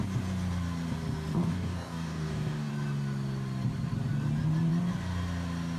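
BMW M3 GTR race car engine running on a dyno, held around a fairly steady engine speed with slight rises and dips in pitch. A few short, sharp cracks cut through the engine note.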